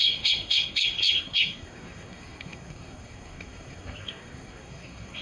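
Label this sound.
duckling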